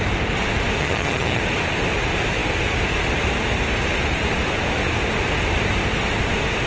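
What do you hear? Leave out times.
Large concrete sculptural fountain: heavy streams of water pouring from square concrete spouts and splashing into its pool, a steady rushing sound.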